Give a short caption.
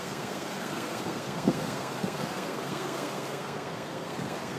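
Steady rushing of flowing water from a stream or river, with a few brief louder ticks.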